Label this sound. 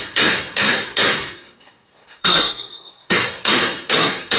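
hammer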